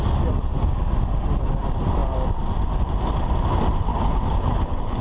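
Cabin noise of a BMW F10 5 Series driven at speed on a race circuit: engine, tyre and wind noise blended into a loud, steady low rumble.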